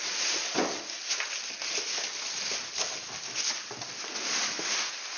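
Thin plastic bag crinkling and rustling as it is pulled off a boxed pressure cooker, a continuous crackly rustle with many small snaps.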